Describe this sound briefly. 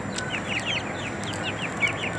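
Several young chickens clucking and peeping as they feed on a corn cob, a constant chatter of short, high, quick calls with a few louder clucks.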